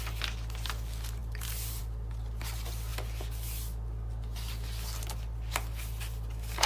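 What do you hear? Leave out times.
Pages of a handmade journal of coffee-dyed paper being turned and handled: soft paper rustles with a few brief crinkles.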